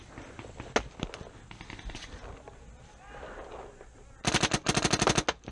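Paintball marker firing a rapid, evenly spaced string of shots, well over ten a second for about a second, near the end, with a few more shots just after. Scattered single shots pop now and then before it.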